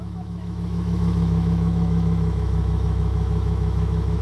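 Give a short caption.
Lamborghini Huracán EVO's 5.2-litre V10 idling steadily just after starting.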